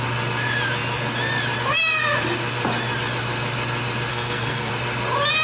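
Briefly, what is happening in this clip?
Ragdoll cat meowing.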